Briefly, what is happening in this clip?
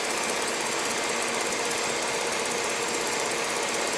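KitchenAid Heavy Duty stand mixer running steadily at high speed, its wire whisk beating warmed eggs and sugar in a steel bowl as a genoise batter is whipped towards the ribbon stage.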